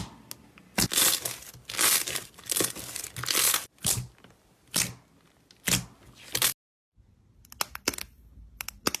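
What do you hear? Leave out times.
Slime being poked, squeezed and kneaded by hand: runs of sharp wet clicks and pops as air pockets burst.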